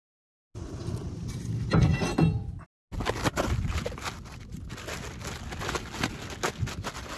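A few sharp knocks and scrapes about one and a half seconds in, then plastic wrapping crinkling and rustling as a new brake rotor is unwrapped in its cardboard box.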